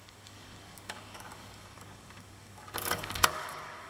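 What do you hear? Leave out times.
Keys jangling and a door being unlocked and opened.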